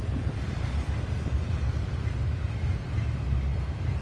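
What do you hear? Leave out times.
Double-stack intermodal container cars rolling past: a steady low rumble of steel wheels on the rails.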